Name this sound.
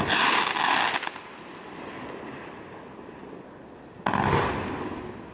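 firework cake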